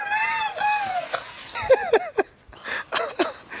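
A man's drawn-out, high-pitched cry from a hard slip and fall on snow, followed by short bursts of laughter.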